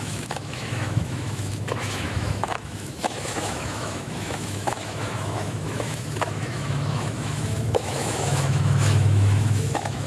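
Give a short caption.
Wet, gritty sand being squeezed and crumbled by hand in a basin of water.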